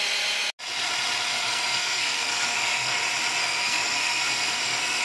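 Polaris hand blender with its chopper bowl running at speed, pureeing cooked lentils with onion and cilantro into a mash. The motor cuts out for an instant under a second in, then runs on steadily.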